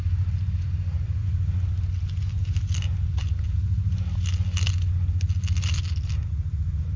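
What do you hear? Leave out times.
Fishing pliers working a hook free from a landed fish.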